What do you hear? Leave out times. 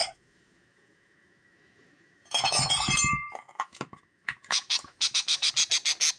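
Small parrot working a plastic lid off a ceramic bowl.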